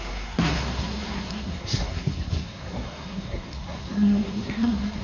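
Steady low hum of a running vehicle engine, starting abruptly about half a second in. A brief hummed voice sound comes about four seconds in.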